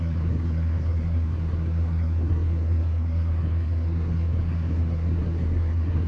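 Piper Turbo Arrow's turbocharged six-cylinder engine and propeller droning steadily in cruise power, heard inside the cockpit.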